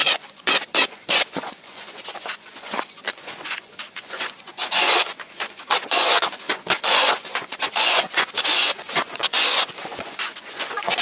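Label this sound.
wood rubbing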